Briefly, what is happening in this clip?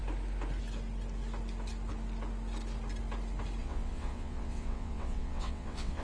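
Heavy diesel engines of a truck-mounted concrete pump and mixer lorry running steadily with a constant hum while concrete is pumped.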